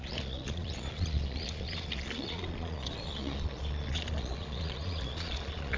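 Birds chirping in the trees, many short high calls scattered throughout, over faint footsteps on a gravel path.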